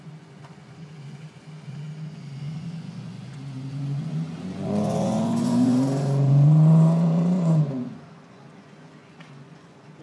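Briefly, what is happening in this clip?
A 2002 Dodge Intrepid's V6 running through a single-in, dual-out Magnaflow muffler.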